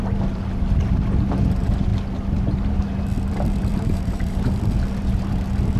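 Boat's outboard motor running steadily at trolling speed, a constant low hum, with wind noise on the microphone.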